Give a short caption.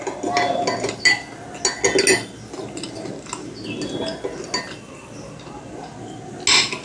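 Metal teaspoon stirring tea in a glass cup, with light clinks against the glass.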